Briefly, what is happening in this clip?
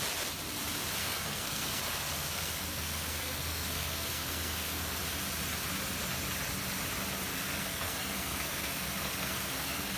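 Johnston ES351 mechanical street sweeper working, its engine running with a steady hum under a dense, even hiss as the gutter broom brushes gravel and rocks along the curb.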